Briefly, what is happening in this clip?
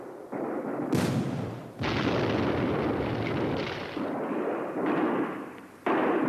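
Artillery fire and explosions in a string of blasts, each starting suddenly and trailing into a long rumble.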